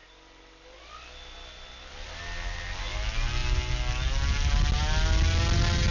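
A brushless outrunner motor driving a large propeller spins up under throttle: an electric whine rises in pitch over about four seconds, with a growing rush of propeller air, then holds loud and steady at full power. The motor is producing about 5 kg of thrust.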